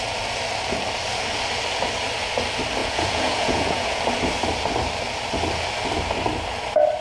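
Crushed tomatoes sizzling steadily in a hot wok with onions, garlic and chilli, a wooden spoon stirring and scraping through the sauce. A single short clunk near the end.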